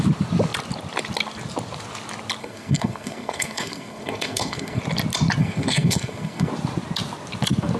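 Close-up eating sounds of a person biting and chewing slices of mango held to the mouth, with many sharp, wet mouth clicks and smacks scattered unevenly throughout.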